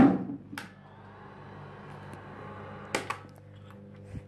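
Old Soviet-made Rus home film projector being switched on: a loud switch click and a second click, a faint whir for about two seconds, then two more clicks as it is switched again. The projector fails to start, a fault of this machine, which does not always start.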